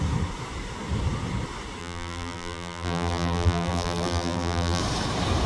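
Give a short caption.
Rough sea surging and breaking against rocks, with strong wind gusting across the microphone in low, uneven rumbles.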